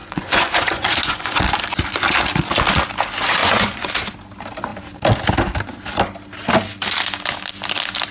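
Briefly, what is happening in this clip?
Paper-foil hot cocoa mix sachets and their cardboard box being handled: crinkling and rustling in short bursts, with light taps.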